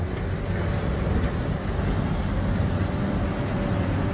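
Wheel loader fitted with a snowplow blade, its engine running steadily as the blade pushes snow, with an even noise over the engine.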